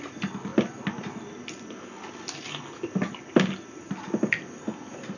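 A person chewing a mouthful of rice and pork with his mouth closed, close to the microphone, with irregular short wet clicks and smacks.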